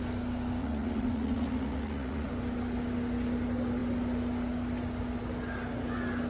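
Crows cawing, twice near the start and twice near the end, over a steady low hum.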